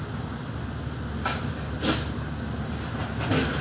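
A steady low mechanical rumble, with three short knocks about a second and a half, two seconds and three and a half seconds in; the last knock is the loudest.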